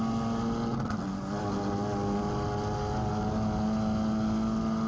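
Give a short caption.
Audi RS3 TCR race car's 2.0-litre turbocharged four-cylinder heard from the cockpit at full racing speed.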